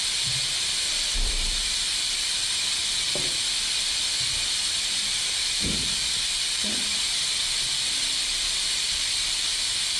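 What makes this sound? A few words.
white noise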